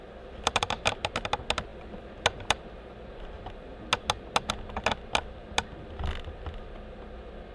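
Two quick flurries of sharp clicks, about ten in each, with a pair of clicks between them and a short soft rustle about five and a half seconds in.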